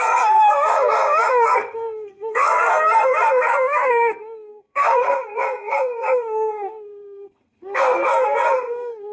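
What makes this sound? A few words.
dog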